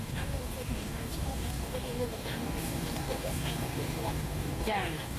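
Voices talking over a steady low rumble, with a short sharp chirp-like sweep about four and a half seconds in.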